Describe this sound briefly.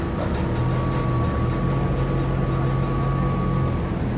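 Steady mechanical hum of a hydraulic fiber baling plant at work.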